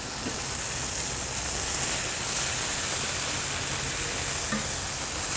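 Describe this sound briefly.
Chopped pancetta and a slice of sweet onion sizzling steadily on a hot Mojoe steel griddle, with a metal spatula scraping and tapping across the steel a few times.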